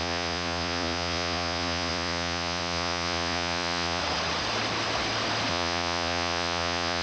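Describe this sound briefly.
Rocky mountain stream running and splashing over boulders in small cascades: a steady, even rush of water.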